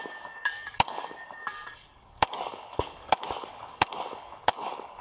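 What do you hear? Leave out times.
Rapid pistol fire from a SIG P320 X5.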